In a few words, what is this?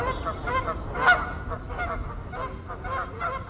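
waterbirds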